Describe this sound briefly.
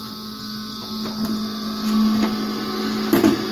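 Steady electrical hum of an egg incubator's fan, with several sharp knocks and clicks from handling the incubator and eggs.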